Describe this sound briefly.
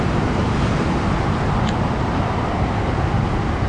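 Steady wash of ocean surf as king-tide waves run foaming up over rocks and sand, a constant rushing noise with no single crashes standing out.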